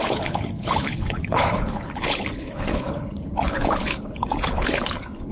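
Wet scraping and splashing noises in quick, irregular bursts as a grouper is handled on a kayak's plastic deck.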